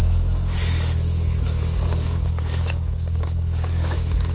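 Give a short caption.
Snowmobile engine running.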